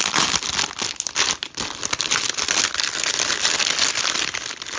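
Clear plastic bag of makeup brushes crinkling and rustling as it is handled and pulled open, with crumpled brown packing paper rustling under it. An unbroken run of fine crackles.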